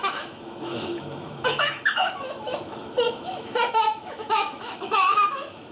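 A young girl laughing in a string of short, high-pitched bursts, which die away near the end.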